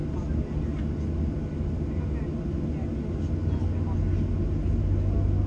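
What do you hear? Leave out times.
Cabin drone of a Boeing 737-700 taxiing, its CFM56-7B engines at low thrust.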